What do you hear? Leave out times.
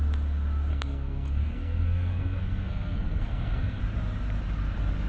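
A road vehicle passing by.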